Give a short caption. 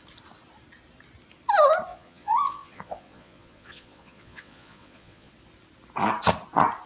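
Small fluffy puppy giving short high yips and whines that swoop down and back up in pitch.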